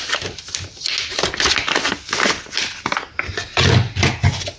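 Clear plastic bag rustling and crinkling in a run of irregular crackles as it is handled with a folding knife inside.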